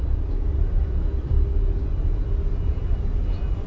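Steady cabin noise inside an Airbus A380: a constant low rumble with a steady hum over it, even throughout.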